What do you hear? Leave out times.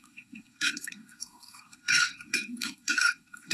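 Close-up chewing and mouth sounds of someone eating slowly, with a fork and knife clicking and scraping on a glazed ceramic plate.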